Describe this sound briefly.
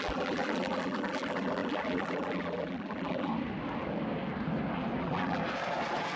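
F-16 fighter jet's engine roaring steadily as the jet flies low over the airfield.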